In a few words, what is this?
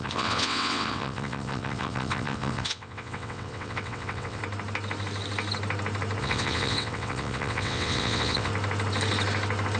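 lathe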